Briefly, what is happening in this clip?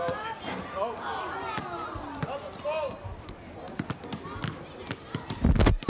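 A basketball bouncing on a court amid several overlapping voices, with scattered sharp knocks.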